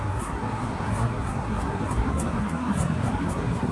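A small brush's bristles stroked repeatedly over the hair at the hairline, a series of short, faint scratchy strokes at about three a second, as the baby hairs are laid down.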